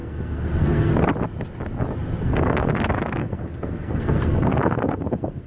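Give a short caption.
Isuzu 6x4 dump truck's diesel engine running steadily while driving, heard from inside the cab, with repeated gusts of wind noise on the microphone.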